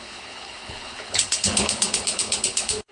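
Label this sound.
clicking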